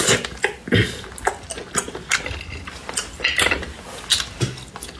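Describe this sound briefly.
Chewing and wet mouth sounds of someone eating grilled oysters off the shell: irregular short clicks and smacks, with a few longer wet bursts.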